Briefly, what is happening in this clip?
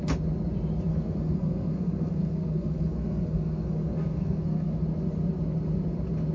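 Steady low rumble and hum inside the cabin of an Airbus A321 on the ground, from its engines and air systems, with a couple of faint clicks.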